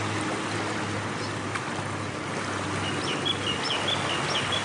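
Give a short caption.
Shallow seawater lapping and trickling at the shore, with short high bird calls a few times.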